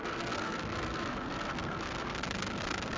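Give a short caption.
Wind rushing over the microphone mixed with the constant drone of the moving vehicle that carries the camera, with a steady whine above it.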